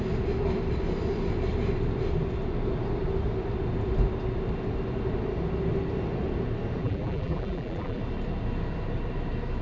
Zhongzheng District, Taipei, Taiwan - In the MRT